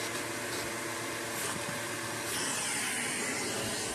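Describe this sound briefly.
Overhead-cam LEGO vacuum engine running fast on a vacuum cleaner's suction: a steady hiss of rushing air with the rapid clatter of the engine, its speed shifting as it is adjusted. It is being tried at a slower idle, which this engine does not hold well because it needs constant vacuum to hold its valve up.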